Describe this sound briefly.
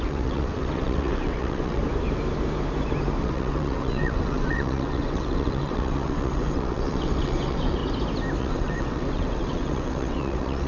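Outdoor riverside ambience: a steady low rushing noise.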